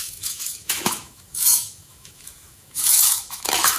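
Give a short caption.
Plastic slime add-in containers being handled close up: glitter shaken and squeezed out of a plastic bottle in short rustling bursts, with a few sharp clicks from lids and containers.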